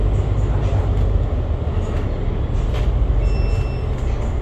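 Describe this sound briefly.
Alexander Dennis Enviro500 double-deck bus running in slow traffic, heard inside the cabin from the upper deck.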